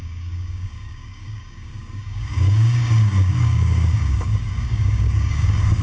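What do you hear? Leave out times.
A car being driven, heard from a camera mounted under its front end.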